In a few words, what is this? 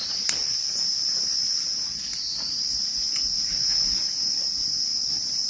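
insect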